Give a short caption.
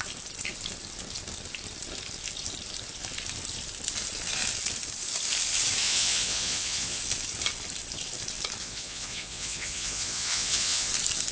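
Pork belly sizzling in fat on an electric grill pan.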